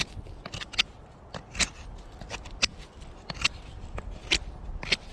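Knife carving a point onto a stick of dead wood to make a tarp stake: a series of short, crisp shaving scrapes, roughly one a second, with smaller crackles between.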